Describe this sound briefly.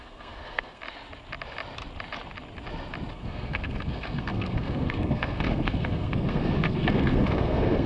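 Mountain bike ridden fast on a dirt trail.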